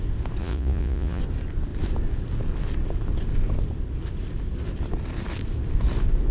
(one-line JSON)
{"title": "Budle Cottages, Bamburgh, UK - walking the parabolic ... on a beach ...", "date": "2019-11-05 06:20:00", "description": "walking the parabolic ... on a beach ... parabolic ... flapping trousers ... small stream ... walking on ... bird call ... curlew ...", "latitude": "55.61", "longitude": "-1.76", "altitude": "1", "timezone": "Europe/London"}